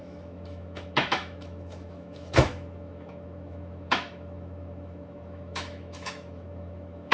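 A clack at the over-range microwave, then a series of short sharp knocks and clinks as the ceramic parts of a Pampered Chef microwave egg cooker are set down and handled on the counter, the loudest about two seconds in. A steady low kitchen hum runs underneath.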